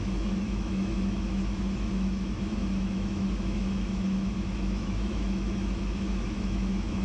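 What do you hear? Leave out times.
NS VIRM double-deck electric intercity train running at speed, heard from the driver's cab: a steady rumble of wheels on track with a constant low hum over it.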